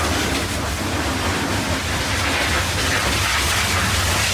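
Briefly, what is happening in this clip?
High-pressure washer jet hissing and spattering against a dump truck's wheels and steel chassis, over a steady low hum.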